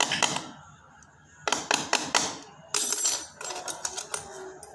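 Rapid clicking and rattling in several short bursts, from hands handling thin metal wires close to the microphone.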